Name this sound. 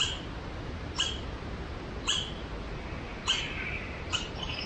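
animal call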